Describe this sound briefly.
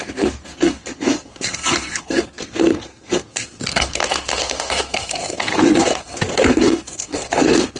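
Close-up crunching of frozen craggy ice being bitten and chewed.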